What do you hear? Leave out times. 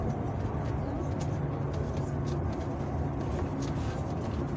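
Inside a MAZ 103.562 bus on the move: steady engine drone and road noise, with scattered clicks and rattles from the body and fittings.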